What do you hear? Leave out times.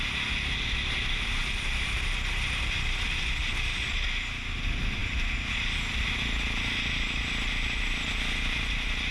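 Honda XR650L's single-cylinder four-stroke engine running at road speed, heard together with heavy wind buffeting on a helmet-mounted microphone.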